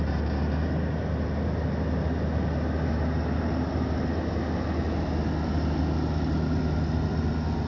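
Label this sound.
sprayer engine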